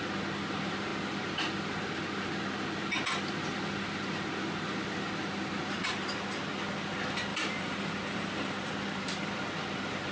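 Steady motor hum from a kitchen appliance, with a few short sharp clinks about 1.5, 2.9, 5.9 and 7.5 seconds in.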